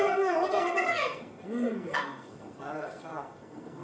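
High-pitched wordless vocal cries: a long wavering one at the start, a shorter one about two seconds in, then fainter ones.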